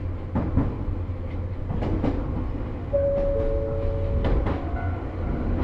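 Ohmi Railway electric train running, heard from the driver's cab: a steady rumble with pairs of wheel clicks over rail joints. Partway through, a level-crossing warning alarm sounds briefly as the train passes the crossing.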